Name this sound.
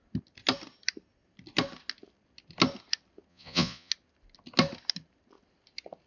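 hand tool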